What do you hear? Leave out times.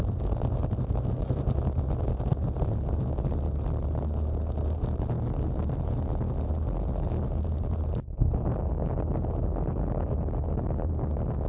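Steady wind buffeting on the microphone with rumble from a racing bicycle moving at speed.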